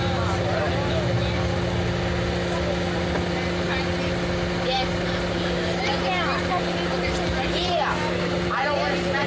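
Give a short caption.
A school bus's engine running with a steady drone, heard from inside the bus under continual indistinct chatter of passengers.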